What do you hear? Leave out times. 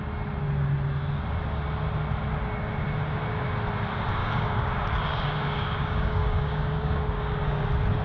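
New Holland FR9060 forage harvester chopping maize, its engine running steadily under load with a constant whine, while tractors pulling silage trailers run alongside.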